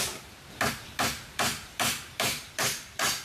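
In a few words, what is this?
wood chopping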